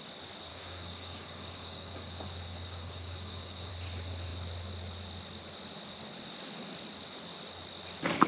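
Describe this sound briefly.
Evening insect chorus, a steady high-pitched buzz.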